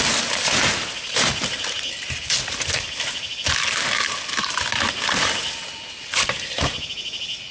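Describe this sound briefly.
Dry leaves and plant stems rustling and snapping as a person pushes through and pulls at forest undergrowth.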